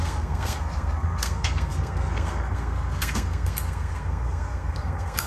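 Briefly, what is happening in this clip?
Scattered short, sharp clicks over a steady low hum.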